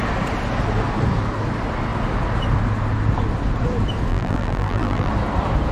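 Steady road traffic noise: cars passing on a multi-lane road beside the bike lane, a continuous rumble of tyres and engines.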